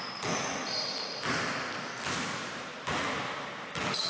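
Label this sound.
basketball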